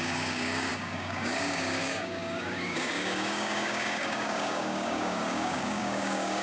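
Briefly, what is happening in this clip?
Lifted mud truck on tractor tires ploughing through a deep mud pit.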